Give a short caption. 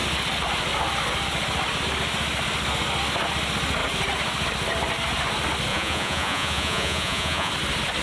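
Small engine running steadily with a fast low pulse.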